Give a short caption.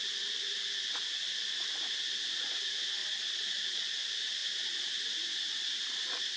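A steady, unbroken, high-pitched drone of insects that holds the same pitch and level throughout.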